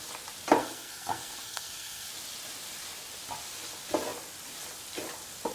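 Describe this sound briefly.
Beetroot and ground coconut masala sizzling faintly in a pan while a spatula stirs it, scraping and knocking against the pan at irregular intervals.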